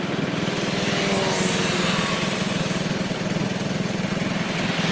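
A small engine running steadily at an even, low speed, over a steady hiss.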